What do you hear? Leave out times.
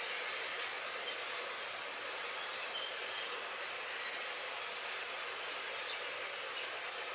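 Steady, high-pitched chorus of insects.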